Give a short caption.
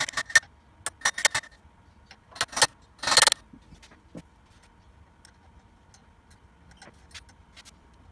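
Hammer blows driving the steel drum sprocket of a Scott Bonnar Model 45 cylinder mower onto its shaft, partly through a wooden block, with the metal ringing. The sprocket is a tight fit that would not slide on over its old Woodruff key. Single blows come first.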